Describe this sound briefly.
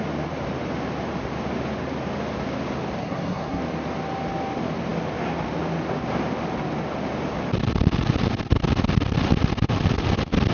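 A machine's engine running with a steady low hum over rushing water.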